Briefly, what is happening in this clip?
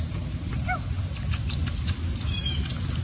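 Outdoor ambience.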